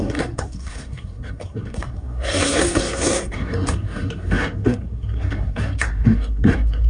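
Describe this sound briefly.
Close-miked chewing and crunching of crispy fried tilapia, with crackles as the fried fish is pulled apart by hand.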